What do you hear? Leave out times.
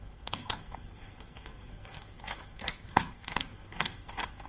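Irregular light clicks and taps of a Phillips screwdriver working the bottom-cover screws of a Dell Latitude 7290 laptop, as the screws are loosened one after another.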